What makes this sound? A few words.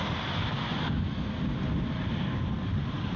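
wind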